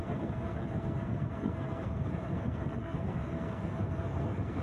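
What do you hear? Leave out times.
Motorcycle riding at a steady cruising speed, heard from the bike itself: wind rushing over the microphone over the steady drone of the engine.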